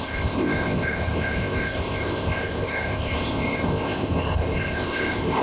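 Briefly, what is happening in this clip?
Autorack freight cars rolling past at a level crossing: a steady rumble and clatter of wheels on rail, with a few sharp clanks here and there and two steady high tones throughout.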